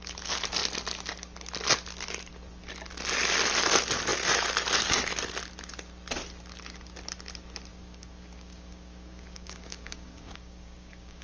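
Clear plastic wrapping crinkling and rustling as it is pulled off by hand, loudest for about two seconds near the middle. After that only faint, occasional crackles.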